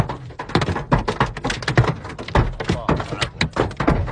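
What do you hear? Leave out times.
Hailstones pelting a car's roof and windshield, heard from inside the cabin.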